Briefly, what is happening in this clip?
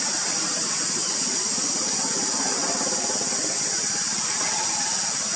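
Outdoor ambience: a steady, high-pitched hiss that does not change, with a faint murmur lower down.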